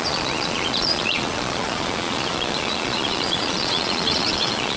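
Small birds singing faintly: quick sweeping chirps, then a fast trill of rapidly repeated notes about three to four seconds in, over a soft steady hiss.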